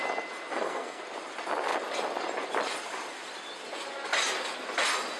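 Freight train cars rolling past close by, their wheels clattering over the rail joints in repeated, irregular strokes, with a short high wheel squeal at the start.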